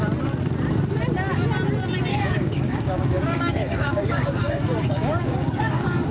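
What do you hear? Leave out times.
Several motor scooter engines running and idling amid a crowd's voices.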